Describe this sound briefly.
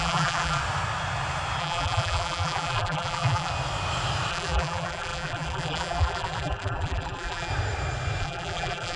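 Airbus A320-214's CFM56-5B turbofan engines at takeoff power during the takeoff roll. High whining tones fall slowly in pitch as the jet passes and moves away, over a deep, steady jet rumble.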